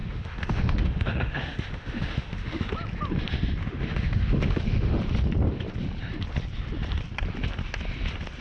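Horses galloping on turf, heard from the saddle: a fast, irregular drumming of hoofbeats from the ridden horse and the horses close ahead.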